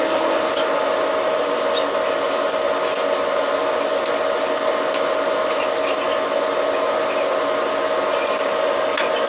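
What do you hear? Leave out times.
Firm tofu being crumbled by hand into a ceramic bowl: scattered soft ticks and small clicks as pieces break off and drop in.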